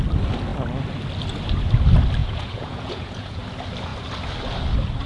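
Wind buffeting the microphone in gusts over the steady rush of water along a moving catamaran's hulls. The rumble swells about two seconds in and again near the end.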